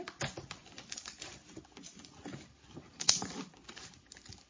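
Wooden chopstick stirring glue slime in a cup: irregular sticky clicks, scrapes and taps, with one sharper knock a little past three seconds in.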